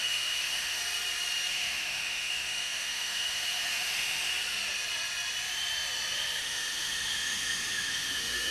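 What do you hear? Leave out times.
High-pitched whine of the small electric motors of a radio-controlled model, its pitch drifting slowly up and down.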